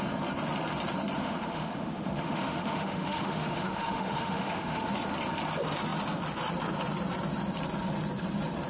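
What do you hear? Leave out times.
Electric-motor-driven potato peeling machine running with a steady hum, while wash water pours out of its outlet chute and splashes on the floor.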